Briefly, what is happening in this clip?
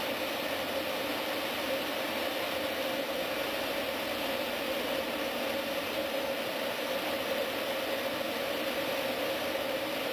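Steady whirring machine noise from a running Vitronics XPM3 820 reflow oven, growing gradually louder as its hood rises open.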